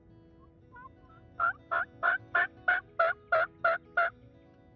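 Turkey yelping: two soft notes about a second in, then a run of nine loud, evenly spaced yelps at about three a second.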